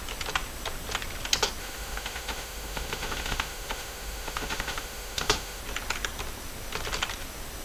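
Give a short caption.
Typing on a computer keyboard: irregular runs of keystrokes with short pauses between them.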